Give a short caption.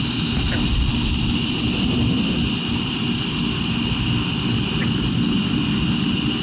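A steady evening chorus of crickets and other insects, with a low rumble underneath.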